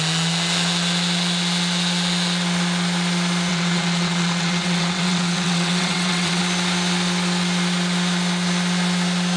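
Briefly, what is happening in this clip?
Bosch random orbital sander with a 120-grit Velcro disc sanding paint off a narrowboat's steel cabin side, with a vacuum hose drawing off the dust.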